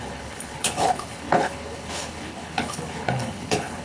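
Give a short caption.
Scattered clatter and knocks of a plastic spoon and a food tray against a frying pan as raw ground beef is scraped in and spread out.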